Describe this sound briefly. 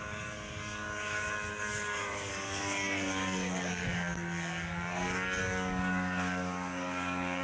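EMHW Challenger III radio-controlled model airplane's engine and propeller running steadily in flight overhead.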